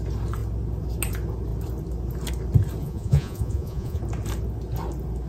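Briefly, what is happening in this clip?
Silicone spatula stirring a thick cream sauce with chicken and mushrooms in a nonstick skillet: faint wet squishing and light scraping with scattered small clicks and a few soft knocks, over a low steady hum.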